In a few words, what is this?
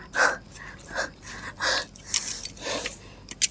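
breathing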